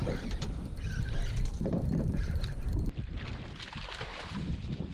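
Low wind rumble on the microphone with a few knocks, then, from about three seconds in, a hooked sheepshead splashing at the water's surface beside the boat.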